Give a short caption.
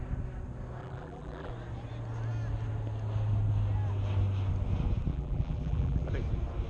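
Wind rumbling on the microphone, with faint, distant voices of players calling now and then.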